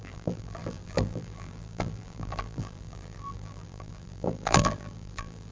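Steel parts of an 1867 Roper revolving shotgun clicking and scraping as its threaded front end is unscrewed from the receiver and drawn off. There is a series of sharp metallic clicks, then a louder, denser clatter of metal about five seconds in.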